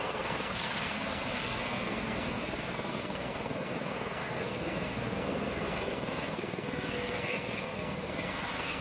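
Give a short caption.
Airbus EC130 helicopter landing close by and settling onto the pad, its rotor and turbine running loud and steady.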